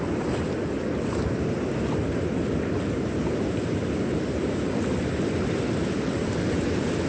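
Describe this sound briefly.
Steady, loud rumble of wind on the microphone mixed with breaking surf.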